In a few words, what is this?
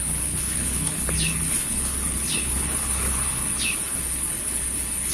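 bird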